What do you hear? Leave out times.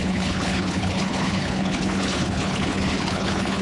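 Boats on the water.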